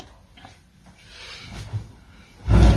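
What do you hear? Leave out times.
Handling knocks.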